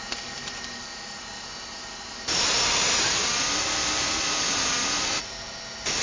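A steady machine whine over a hiss starts suddenly about two and a half seconds in, cuts out for under a second, then starts again near the end.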